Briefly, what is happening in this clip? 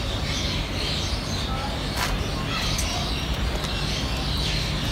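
Steady outdoor background with a low rumble, faint distant voices and a few soft bird chirps; the rooster does not crow.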